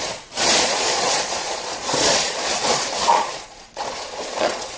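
Thin plastic carrier bag rustling and crinkling in bursts as hands rummage in it to unpack takeaway food.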